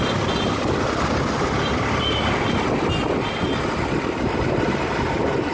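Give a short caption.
Road noise from travelling along a road in traffic: steady engine and tyre rumble with wind hiss.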